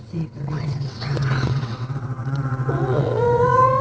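A long, high-pitched drawn-out call that starts about three seconds in and is held for over two seconds, rising slightly and then falling.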